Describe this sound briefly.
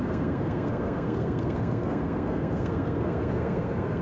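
Steady cabin noise of an Airbus A319 airliner in flight, an even low rumble of engines and airflow with a faint steady whine above it. Occasional faint paper rustles from magazine pages being turned.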